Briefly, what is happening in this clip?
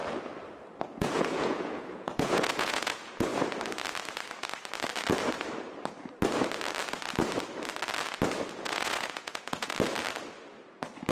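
Klasek Compound Signature Range C2003SIG, a 200-shot 30 mm (1.2") compound fireworks cake, firing without a break.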